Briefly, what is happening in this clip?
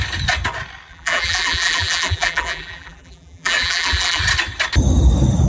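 Suzuki TU250X single-cylinder engine being cranked by its electric starter in three tries, each cutting off without the engine catching: a no-start, which the owner sets out to cure with a new battery and spark plug.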